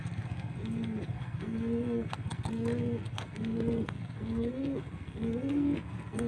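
Pigeons cooing over and over, the coos overlapping and stepping between a lower and a higher note, with a few faint clicks.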